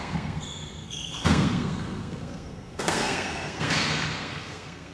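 Squash rally: the ball is struck by rackets and smacks off the court walls, four sharp hits with echoing tails about one to two seconds apart. Short shoe squeaks on the wooden floor come between the first two hits.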